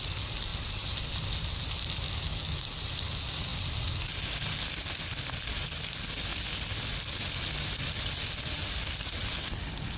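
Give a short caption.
Beef burgers sizzling in a frying pan, a steady hiss over a low rumble.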